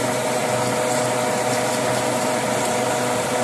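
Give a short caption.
Metal lathe running steadily while turning a steel shaft, the cutting tool taking a cut with cutting oil dripping on: an even machine hum with a few steady tones from the motor and headstock gearing over a constant hiss.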